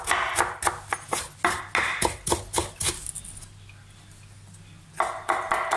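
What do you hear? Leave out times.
Fresh ginger being minced with a cleaver on a wooden cutting board.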